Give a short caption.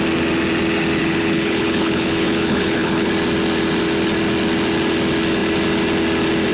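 Stinson 108 light aircraft's piston engine and propeller running steadily in flight, heard from inside the cabin: one constant drone that holds the same pitch and level throughout.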